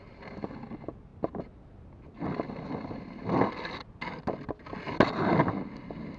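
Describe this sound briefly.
Pomeranian puppies' fur and paws brushing and bumping against a floor-level camera.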